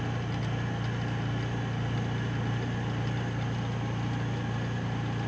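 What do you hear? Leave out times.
Honda 3000i inverter generator running steadily.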